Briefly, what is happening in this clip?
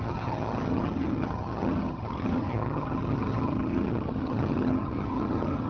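Suzuki DR-Z400SM's single-cylinder four-stroke engine under way on a dirt trail.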